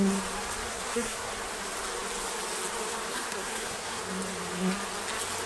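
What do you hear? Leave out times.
Many honey bees buzzing in a steady hum.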